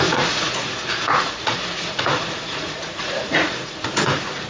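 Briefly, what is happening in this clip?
Shrimp and vegetables sizzling in a frying pan while a spatula stirs and scrapes against it with scattered clicks.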